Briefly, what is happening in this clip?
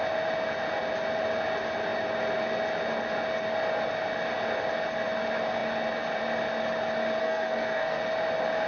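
Mini lathe running at a steady speed with a constant high whine.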